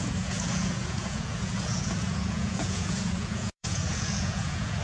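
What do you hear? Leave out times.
Steady outdoor background noise: a low rumble under a faint hiss.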